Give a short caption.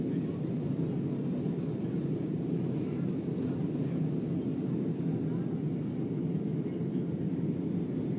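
Airbus A320 cabin noise in flight: the steady, low rumble of engine and airflow noise heard inside the passenger cabin, even in level throughout.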